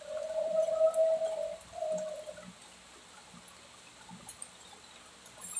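A dog whining: one long, high, steady whine, then a shorter one, both within the first three seconds.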